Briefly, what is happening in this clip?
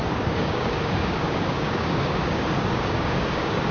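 Small waterfall pouring over boulders into a river: a steady rush of falling and splashing water.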